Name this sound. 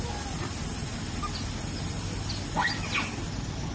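animal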